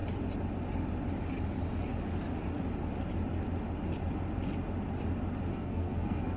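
Steady low hum of a parked car's engine idling, heard from inside the cabin, with a brief crisp crunch of a bite near the start.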